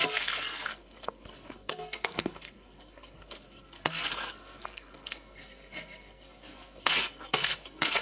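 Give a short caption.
Metal spoon scraping and clinking on a stainless steel plate as rice is scooped up, in short irregular strokes, mixed with close-up eating sounds.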